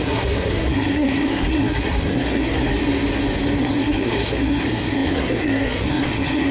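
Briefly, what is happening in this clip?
Norfolk Southern freight train of hopper cars, which the uploader believes are empty, rolling steadily past: the loud continuous noise of steel wheels on rail, with a steady low hum.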